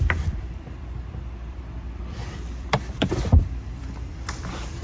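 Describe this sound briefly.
Handling noises in a car's trunk as the carpeted floor panel over the spare-wheel well is moved: scattered knocks, clicks and rustles.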